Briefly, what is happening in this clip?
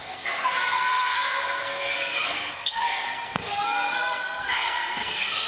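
Children shouting and calling out almost without pause in an echoing gymnasium during a dodgeball game. The voices are high-pitched, and a few sharp thuds of the ball land over them.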